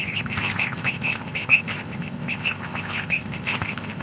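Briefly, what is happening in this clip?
White domestic ducks feeding from a bowl of water, their bills dabbling and sifting in it with quick wet clicking and chattering that comes in dense runs.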